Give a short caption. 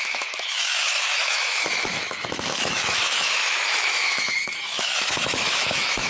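Aerial fireworks display: shells bursting in a dense, rapid run of bangs and crackles.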